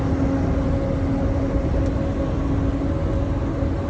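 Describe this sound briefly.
Agricultural-tread tires howling on pavement as a 1958 Ford F100 pickup cruises, heard from inside the cab. A steady pitched hum sits over the low rumble of the road and the truck's 272 Y-block V8.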